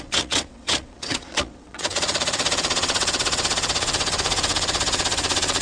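Typewriter clacking: several separate keystrokes, then, about one and a half seconds in, a fast, even run of clicking that carries on.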